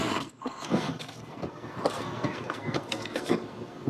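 Snap-on lid of a plastic pail being pried off around its rim: a rapid run of plastic clicks and creaks, loudest at the start.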